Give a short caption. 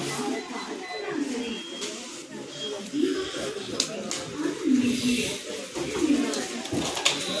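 Indistinct voices talking throughout, with a few short clicks and handling knocks.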